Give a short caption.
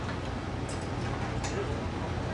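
A handheld power tool, drill-like, runs in four bursts. Its whine drops in pitch through each run, and the last burst is short.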